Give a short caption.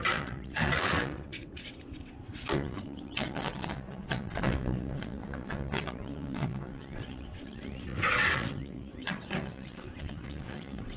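Perforated metal strapping being wrapped around a pipe and fastened with small bolts and nuts: scattered metallic clicks and rattles.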